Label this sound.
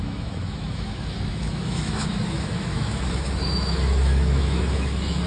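rumble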